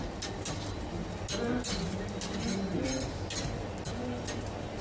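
Metal tongs clicking and scraping against a grill grate as meatballs are turned, a sharp click every second or so, over faint background voices.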